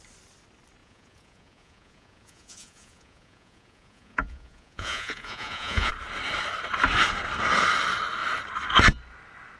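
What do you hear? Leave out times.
Rustling and crinkling of a cloth reptile shipping bag and box packing being handled and opened.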